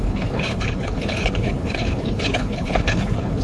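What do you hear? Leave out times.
A person chewing a mouthful of burrito: faint, irregular wet mouth and lip smacks over a steady low hum of the car cabin.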